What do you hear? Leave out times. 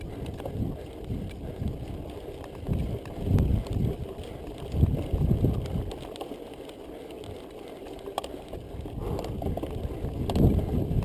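Wind rushing over the microphone of a camera on a mountain bike riding a dirt track, mixed with tyre rumble and a few sharp clicks.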